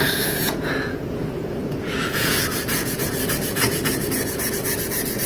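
Razor-blade scraper rasping across a granite countertop edge, shaving off built-up hard water deposits. It goes quieter for a moment about half a second in, then continues in many quick short strokes.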